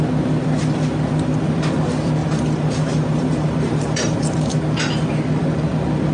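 Steady low mechanical hum of kitchen equipment, with faint scattered clicks and crackles as raw prawn shells are pulled off by hand.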